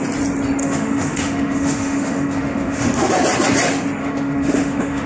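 Gloved hands handling and rubbing raw chicken breast on a plastic cutting board, with one sharp click about one and a half seconds in and a denser stretch of rubbing in the middle, over a steady low hum.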